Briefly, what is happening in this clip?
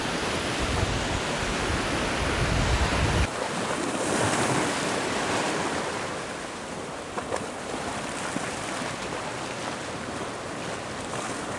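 Ocean surf washing onto a beach with wind buffeting the microphone in low rumbling gusts.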